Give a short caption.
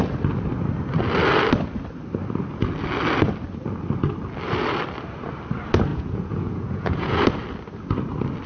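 Aerial fireworks shells bursting.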